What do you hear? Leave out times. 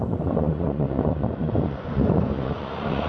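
A van driving past on an asphalt road, its engine and tyre noise swelling as it goes by, with gusty wind on the microphone.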